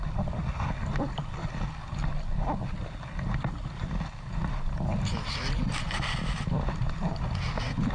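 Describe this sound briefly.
Wind buffeting the camera's microphone in an uneven low rumble, with scattered splashes and knocks from kayak paddle strokes in the water.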